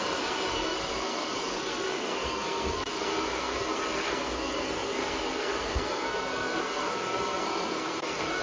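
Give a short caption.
Golongele robot vacuum starting its powerful spot-clean mode.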